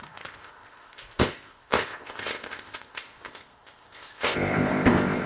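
Scattered knocks and thunks of a scoop, substrate bags and a plastic container being handled on a steel table. About three-quarters of the way through, a steady machine hum with a thin high whine sets in.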